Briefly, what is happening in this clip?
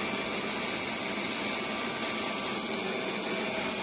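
Handheld leaf blower running at full power, a loud, even rush of air with a faint steady whine. It starts abruptly and runs without a break.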